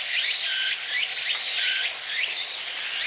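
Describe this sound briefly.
Insects chirping steadily, a dense chorus of rapidly repeated short high calls.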